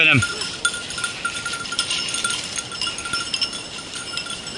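A short loud call at the very start, then the faint, intermittent tinkling of a hunting dog's collar bell as the setter works through the undergrowth.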